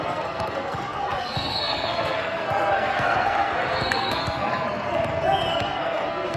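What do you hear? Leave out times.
Echoing sports hall during a volleyball match: sneakers squeak briefly on the court floor again and again, balls thud, and players' and spectators' voices call out over the hall's reverberation.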